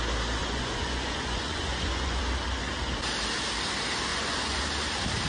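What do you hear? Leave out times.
City street ambience: a steady rush of traffic noise with a low rumble.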